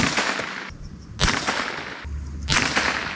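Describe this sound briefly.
Big-bore rifle firing.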